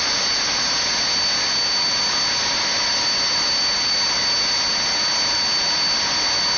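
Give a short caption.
Handley Page Victor K2's Rolls-Royce Conway turbofan engines running on the ground: a loud, steady jet rush with a high whine held throughout.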